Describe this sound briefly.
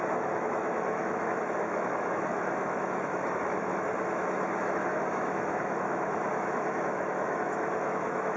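A sampan's motor running steadily under way, heard from on board: a constant loud drone with a low hum that does not change.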